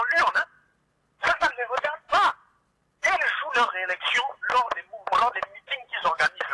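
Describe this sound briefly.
A caller's voice over a telephone line: speech in short phrases with brief pauses, sounding thin and narrow, with no bass.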